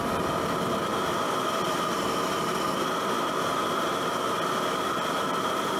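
High-velocity propane forge burner running full, its blue jet flame making a steady, loud, even noise that holds the same level throughout.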